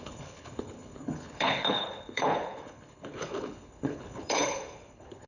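Kitchen utensil knocking against a small plastic strainer and pitcher while straining juice: about six sharp clacks with brief ringing, between about one and four seconds in.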